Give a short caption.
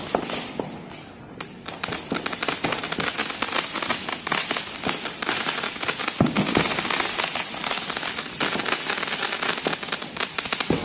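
Fireworks going off: a string of sharp, irregular bangs and pops.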